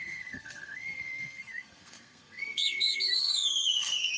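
Shrill human whistling to a flying pigeon flock. A long wavering whistle comes first, then a louder quavering whistle that slides down in pitch. Two sharp cracks sound near the end.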